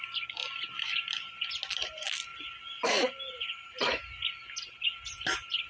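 Steel ladle scraping and clinking against a steel pot while cooked rice is stirred, with a few sharper knocks. A short cough about two and a half seconds in is the loudest sound.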